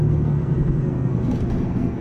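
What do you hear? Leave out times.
A 2015 NovaBus LFS city bus with a Cummins Westport ISL-G natural-gas engine and Allison automatic transmission, heard from inside the cabin while driving: a steady engine drone that rises and falls gently in pitch with road speed.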